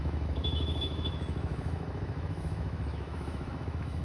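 A motor vehicle engine running close by, a steady low rumble with a fast flutter. A short, thin high-pitched chirp sounds about half a second in.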